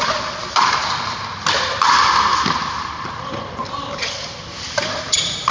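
Frontenis rally: a rubber ball cracking off rackets and the frontón wall, about eight sharp hits spaced from a fraction of a second to about two seconds apart. Each hit rings in the big covered court.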